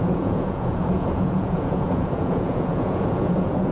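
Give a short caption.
Tram running on its line, heard from inside the passenger car: a steady, low rolling noise of wheels on rails.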